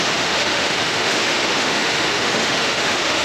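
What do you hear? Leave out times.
Steady rain falling on wet ground and puddles.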